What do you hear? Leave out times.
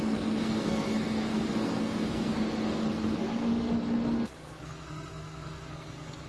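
RaMeC pile-driving attachment and its machine running with a steady loud drone while clamped to a steel pile.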